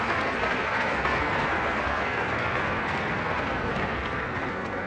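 Arena crowd applauding after a point in a table tennis match, swelling at the start and dying down toward the end.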